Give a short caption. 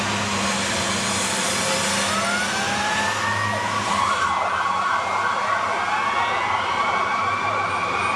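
Several fire engine sirens sounding together and overlapping.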